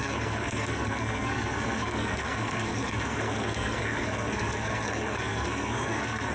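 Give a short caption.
Chicken pieces frying in hot oil in a skillet, a steady sizzle, with a few light clicks as a fork turns the pieces in the pan.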